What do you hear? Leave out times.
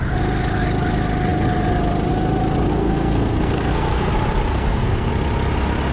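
Go-kart engine running hard, heard on board the kart. Its pitch falls and climbs again as the kart eases off and accelerates through the track's bends.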